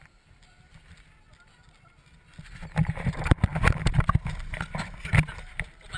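Low, quiet rumble, then from about two and a half seconds in a loud, rapid run of knocks and thuds as the action camera mounted on the inflatable is jolted and tipped about.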